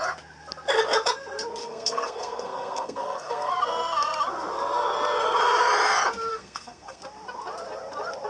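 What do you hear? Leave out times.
Domestic hens clucking and squawking.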